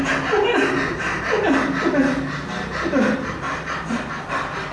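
A man's voice making short wordless cries that fall in pitch, about one a second, tailing off toward the end.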